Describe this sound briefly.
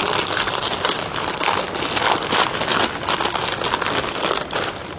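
Plastic bags crinkling and rustling as a packaged oil-sampling kit is unwrapped by hand, with bursts of crackle, some tearing, and a few short knocks.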